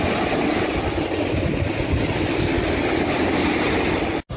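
Small waves washing onto a sandy beach, with wind buffeting the microphone in low gusts. The sound cuts out for a split second near the end.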